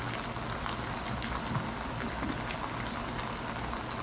sizzling cooking on stove
Cooking noise. The sizzle of food frying up in a pan.
cook, cooking, fry, frying, kitchen, pan, sizzle, sizzling, stove